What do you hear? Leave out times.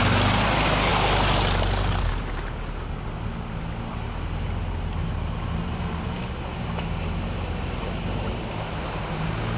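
An off-road 4x4's engine running through a forest puddle, with water splashing and rushing around the vehicle.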